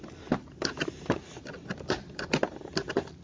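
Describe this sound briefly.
Scissors snipping the packaging ties that hold a toy blaster in its box: irregular sharp clicks and snips, with rustling of the box and plastic.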